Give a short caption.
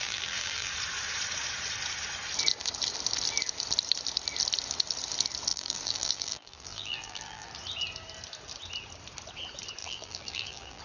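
Food sizzling in hot oil in a small wok.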